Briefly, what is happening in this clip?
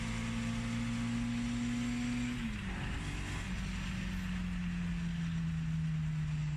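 Morris Mini's 1330 Cooper S A-series engine heard from inside the car on the move.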